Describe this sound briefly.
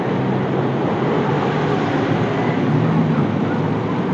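City street traffic.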